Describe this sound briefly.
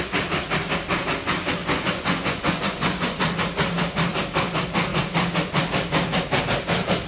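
NA class narrow-gauge steam locomotive chuffing in a rapid, even exhaust beat as it approaches, growing steadily louder.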